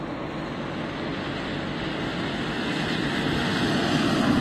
Soundscapes > Urban
Car passing by 15
tyres, driving, car